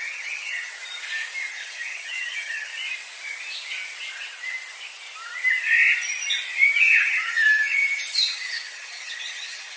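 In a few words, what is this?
bird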